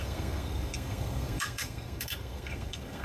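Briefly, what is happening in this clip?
Sharp metal clicks and clinks from a homemade steel lever-press tool being worked to crack and scoop out kepayang (Pangium edule) seeds.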